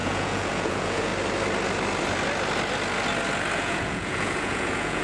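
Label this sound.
tractor engine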